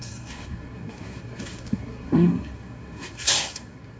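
A man gulping down a glass of drink in swallows, with a short low throaty sound about halfway through and a breathy exhale near the end.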